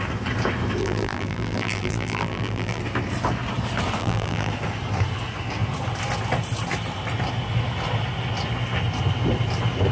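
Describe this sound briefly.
Metal scraper prying and scratching up glue-softened old vinyl floor tile: irregular scraping and clicking over a low steady hum.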